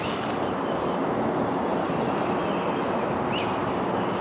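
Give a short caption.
Steady outdoor background noise of a wooded creek.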